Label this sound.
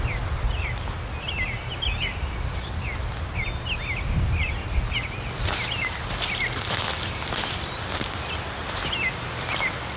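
footsteps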